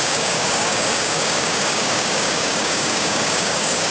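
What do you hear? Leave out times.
Steady rush of churning whitewater in a river rapid, a constant full roar of breaking water that does not let up.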